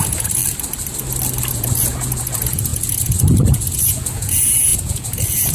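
Fishing reel being wound in while a fish is played on the rod, a faint rapid ticking. A dull low thump about three seconds in.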